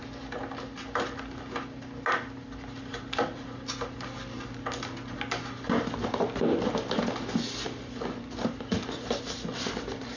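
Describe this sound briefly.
Hands handling wiring, plastic parts and a seat on a motorcycle.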